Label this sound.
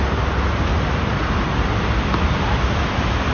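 traffic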